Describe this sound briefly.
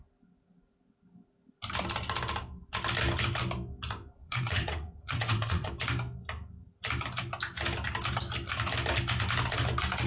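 Typing on a computer keyboard.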